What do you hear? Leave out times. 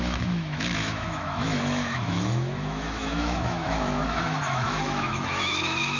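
Two drift cars sliding in tandem, a Toyota 1JZ straight-six and a Mercedes 6.3 AMG V8. The engines rev up and fall back again and again through the slide, and the tyres screech.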